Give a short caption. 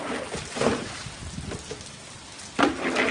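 Floodwater on a paved patio sloshing and splashing in repeated, irregular bursts as it is scooped and shoved along with a long-handled dustpan and broom. A steady hiss of rain runs under the splashes.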